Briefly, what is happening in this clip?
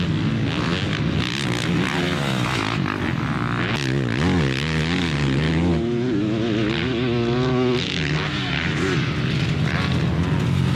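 Motocross bike engines revving hard on the track, pitch climbing and dropping again and again as the riders work the throttle and shift, with more than one bike heard at times.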